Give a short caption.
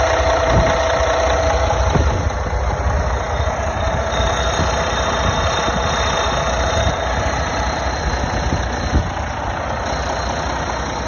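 A Navistar Maxxforce 13 inline-six diesel truck engine idling steadily, heard up close from the open engine bay.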